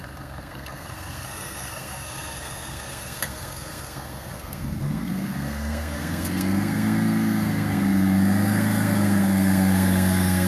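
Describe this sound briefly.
A 4x4 SUV engine revving hard under load as it pulls through mud on a tow strap.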